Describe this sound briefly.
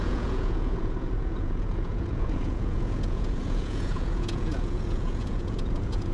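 Lorry engine and road noise heard inside the cab at highway speed.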